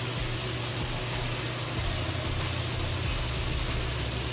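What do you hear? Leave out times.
Potato chunks deep-frying in a wok of hot oil: a steady sizzling and bubbling, with a low steady hum underneath.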